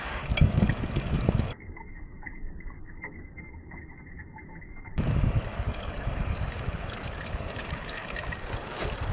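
Liquid poured in a thin stream into a frying pan, trickling and splashing: first a dark sauce, then water from a cup.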